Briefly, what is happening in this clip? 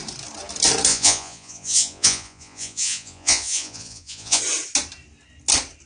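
Two Beyblade Burst Hypersphere spinning tops, Wizard Fafnir and Ace Dragon, battling in a plastic stadium. They collide again and again in irregular sharp plastic clacks.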